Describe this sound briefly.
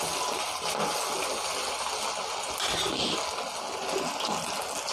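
Marinated chicken pieces deep-frying in hot oil in an iron kadhai: a steady sizzle with scattered crackles and pops.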